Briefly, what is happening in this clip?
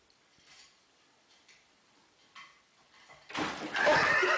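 A knock as a cat jumps from the top of a wooden chair onto a tile floor.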